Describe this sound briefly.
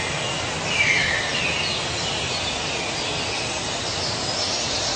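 Natural outdoor ambience.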